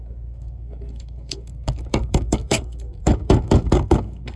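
A quick, irregular run of clicks and rattling knocks, like hard parts being handled, starting about one and a half seconds in and stopping shortly before the end, over a steady low hum.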